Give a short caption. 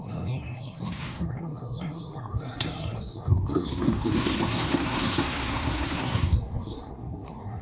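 Wind buffeting the microphone: a continuous low rumble.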